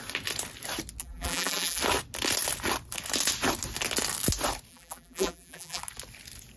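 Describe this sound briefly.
Slime Obsidian's Ultraviolet, a thick, stretchy clear slime, being pressed, stretched and folded by hand. It gives an irregular run of wet clicks and crackly pops as air bubbles in it burst.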